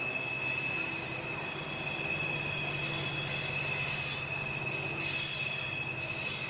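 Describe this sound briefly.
A loaded freight train rolls through a tight curve.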